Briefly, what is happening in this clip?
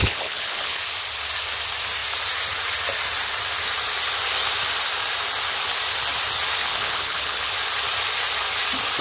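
Fish pieces frying in hot oil in a kadai, a steady sizzle, with occasional clicks and scrapes of a metal ladle stirring them.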